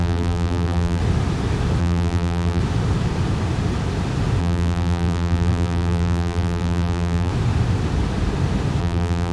Inselstraße, Hameln, Germany - City Waterfall in Hameln
A Waterfall in the Center of Hameln City.
Landkreis Hameln-Pyrmont, Niedersachsen, Deutschland, 28 April 2021, ~15:00